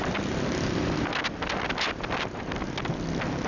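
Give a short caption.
Car driving at speed on a highway, with wind buffeting the microphone in irregular gusts over steady road and engine noise.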